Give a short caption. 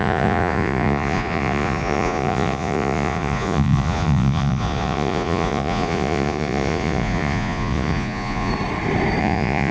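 Twin Kingtech K210 gas turbines of a giant-scale RC F-14 Tomcat running as it taxis.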